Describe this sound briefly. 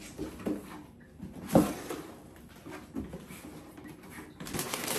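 Rustling and crinkling of a parcel's packaging being opened and handled.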